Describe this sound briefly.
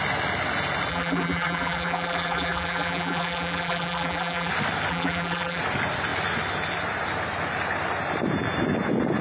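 Heavy tracked armoured engineering vehicle's engine running loud and steady as its dozer blade pushes through trees and earth.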